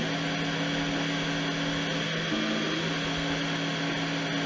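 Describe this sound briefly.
XYZprinting da Vinci Mini Maker 3D printer printing.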